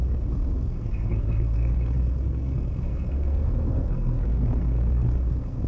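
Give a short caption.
Steady low rumble of a Maruti Suzuki WagonR's engine and tyres while driving, heard from inside the cabin.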